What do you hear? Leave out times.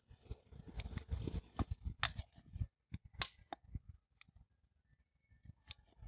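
Thin plastic bottle crackling and clicking as it is turned against a fixed knife tip and cut around.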